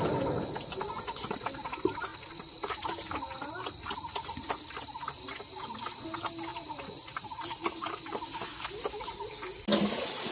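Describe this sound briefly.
Forest insects shrilling steadily at a high, even pitch.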